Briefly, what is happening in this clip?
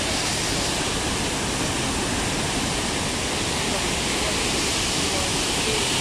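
Murchison Falls.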